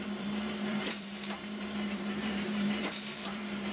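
Electric arc welder crackling steadily as it welds, louder in surges about every two seconds, over a steady low electrical hum.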